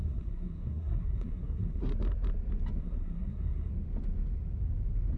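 Steady low road and engine rumble inside a moving car's cabin, with a few brief knocks and clicks about one and a half seconds in.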